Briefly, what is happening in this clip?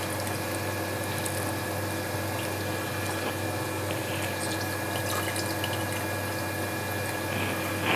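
Hands squeezing soaked fried urad dal fritters over a steel bowl of salted water: wet squelching and dripping against a steady hum.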